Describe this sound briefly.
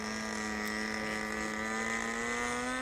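RC Piper Cub model airplane's motor and propeller droning steadily in flight.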